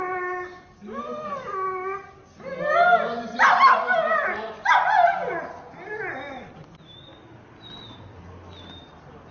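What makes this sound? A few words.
dog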